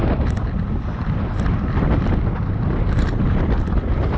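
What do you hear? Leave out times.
Wind buffeting a GoPro's microphone on a road bike racing at about 27 mph: a steady, loud rumble, with a few faint brief ticks over it.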